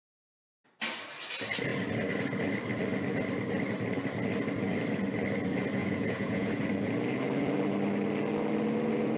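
A loud engine running steadily, starting abruptly about a second in out of silence, with a steady high whine over it.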